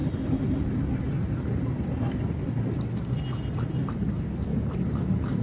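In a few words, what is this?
dog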